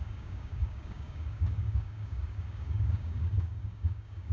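Low, steady rumble inside the flight deck of a Boeing 787-9 on its takeoff roll, the engines spooled up and the wheels running along the runway, with a few faint knocks.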